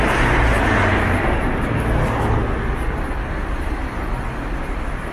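Street traffic: the rumble of a motor vehicle going by, loudest at first and easing off about halfway through, over steady city traffic noise.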